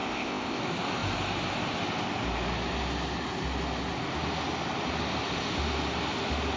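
Wind on the microphone: a steady hiss with low rumbles that come and go every second or so.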